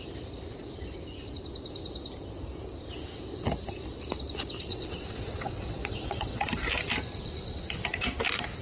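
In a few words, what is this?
air rifle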